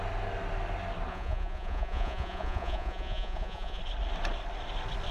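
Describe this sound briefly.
Steady wind and road rumble from a follow car driving down a mountain road close behind downhill skateboards.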